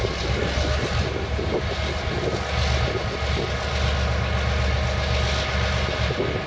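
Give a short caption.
ALCO RSD-16 diesel locomotive running.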